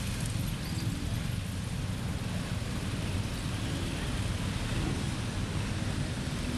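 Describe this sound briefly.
A column of police motorcycles rides past one after another at low speed, their engines running over a steady traffic rumble.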